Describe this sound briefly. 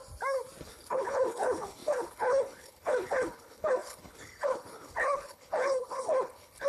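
Boar-hunting hounds baying at a wild boar they are holding at bay.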